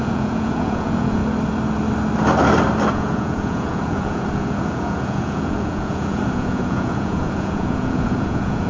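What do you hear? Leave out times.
Case 210 long-reach excavator's diesel engine running steadily while the boom and bucket are worked, with a few short knocks now and then.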